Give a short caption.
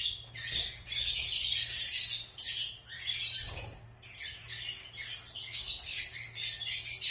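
Lovebirds chattering and squawking in a steady stream of rapid, high-pitched chirps, with only short pauses.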